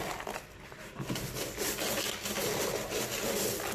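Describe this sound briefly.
Crushed ice crunching and shifting as a hand digs through it, in irregular bursts, with the plastic bags around the fish crinkling.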